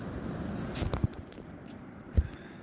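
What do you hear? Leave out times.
Steady low rumble of wind on the phone's microphone and distant surf.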